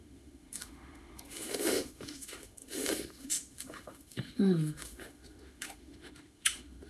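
Biting into a sauce-coated corn on the cob and chewing it, with wet crunching mouth sounds close to the microphone.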